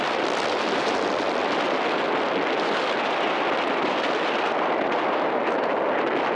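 Wind buffeting the camera microphone: a loud, steady rushing noise.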